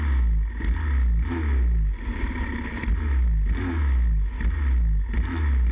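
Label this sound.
pit bike engine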